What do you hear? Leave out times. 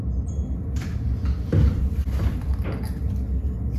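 Hands handling a recessed light's trim and fittings: scattered light clicks and clinks of metal spring clips and plastic.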